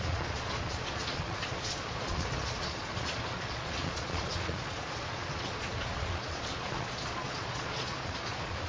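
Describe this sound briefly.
Steady rain falling, an even hiss with many individual drops ticking sharply on a hard surface, over a faint low rumble.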